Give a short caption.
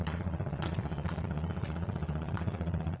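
Small birds chirping in quick, repeated short calls over a steady low rumble.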